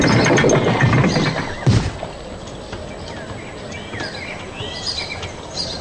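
Busy clattering of clicks and knocks over a low rumble, ending in a single sharp thump about one and a half seconds in; after that only faint background noise.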